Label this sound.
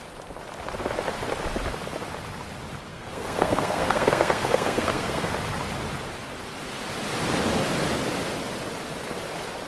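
sea waves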